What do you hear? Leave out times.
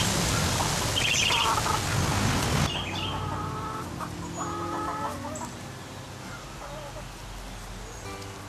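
Backyard hens clucking softly in short, low calls.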